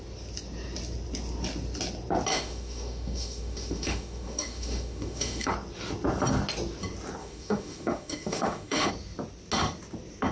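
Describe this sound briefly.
Silicone spatula stirring thick plantain batter in a glass mixing bowl.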